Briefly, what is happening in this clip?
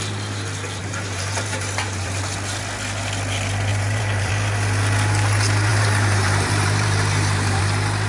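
Diesel engine of a small CASE tandem road roller running steadily as the roller rolls over fresh asphalt, a low hum under a broad rumble that grows louder as it comes close.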